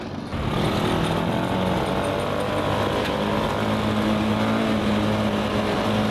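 Small engine of a kids' ride-on mini tractor running steadily as it drives along, coming in strongly about half a second in.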